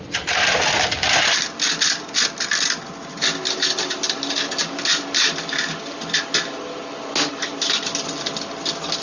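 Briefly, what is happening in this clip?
Steel hydraulic jack parts being handled in metal trays: irregular clinks, knocks and scrapes of metal on metal.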